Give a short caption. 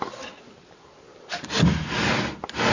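Wooden drawer of a chest of drawers being pulled open: a few light knocks.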